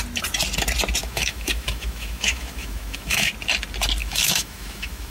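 A nail art brush being taken out of its packaging by hand: scattered light clicks and crinkles, with two louder rustles past the middle.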